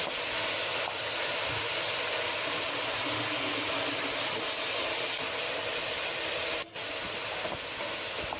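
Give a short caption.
Sliced onions and crushed shallots sizzling in hot coconut oil.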